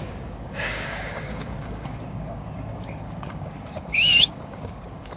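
Outdoor background with a short noisy swish about a second in. About four seconds in comes a brief, loud whistle-like call that rises and wavers in pitch.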